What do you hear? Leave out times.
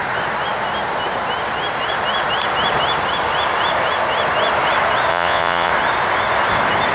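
Two Aurizon 5000 class diesel locomotives hauling a loaded coal train approach as a steady rumbling noise.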